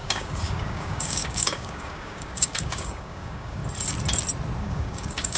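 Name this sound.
swing chains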